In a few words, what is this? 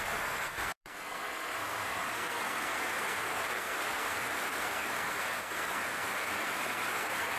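rain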